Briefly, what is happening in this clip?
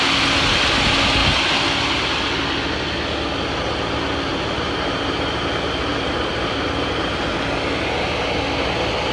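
1979 Chevrolet Malibu Classic's 305 V8 idling steadily, growing gradually quieter.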